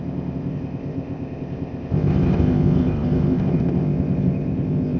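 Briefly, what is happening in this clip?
Steady cabin noise of a Boeing 787 Dreamliner in flight: a low, even rush of air and engine noise.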